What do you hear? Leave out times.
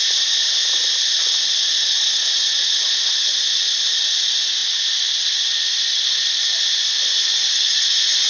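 Steady, high-pitched drone of an insect chorus.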